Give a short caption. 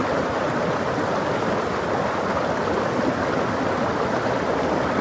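Fast-flowing woodland stream rushing steadily over leaf litter and rocks.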